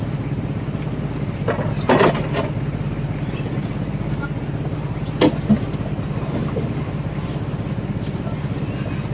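A boat's engine running steadily with a low drone. Over it, a brief clatter about two seconds in and two sharp knocks around five and a half seconds in, as someone climbs down into the boat's wooden ice hold.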